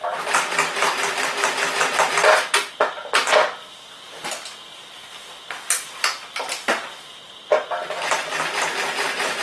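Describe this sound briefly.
Bernina Record 930 domestic sewing machine stitching fabric in three short runs.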